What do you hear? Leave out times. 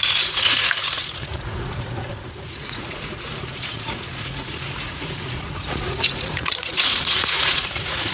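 Dry, brittle flakes of roasted multani mitti (fuller's earth clay) being stirred and dropped back onto a heap of flakes, clinking and rattling against each other.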